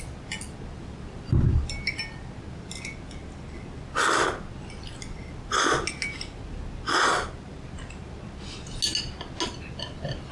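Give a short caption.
Cold soba noodles being slurped in short, loud bursts.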